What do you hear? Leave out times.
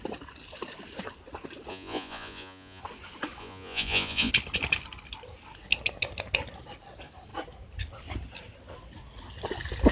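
Dogs playing in a shallow stream.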